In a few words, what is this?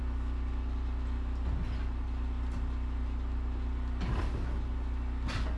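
sawmill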